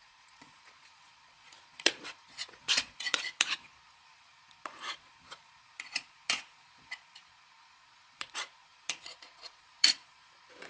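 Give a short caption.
Metal spoon clinking and scraping against a metal plate while scooping stew onto flatbread: a scattered string of sharp clinks with short scrapes.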